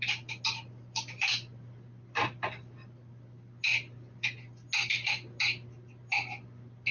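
A spoon scraping and clicking against a jar as solid coconut oil is scooped out: short, irregular clicks and scrapes, over a low steady hum.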